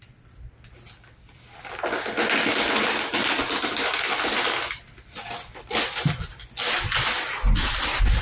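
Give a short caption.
Paper seasoning packets crinkling and tearing in several noisy spells as seasoning is shaken out of them into a pan.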